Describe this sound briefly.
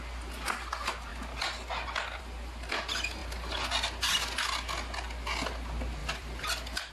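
Cardboard box and plastic inner tray of a gaming-mouse package being handled and worked apart.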